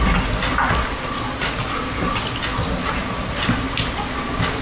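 Fingers mixing rice and fish curry on a metal plate, with soft wet squishing and scattered light clicks against the plate.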